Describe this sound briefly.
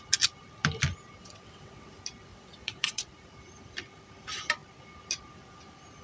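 Small clicks and taps of a car stereo's plastic front panel and circuit board being handled and set down on a workbench.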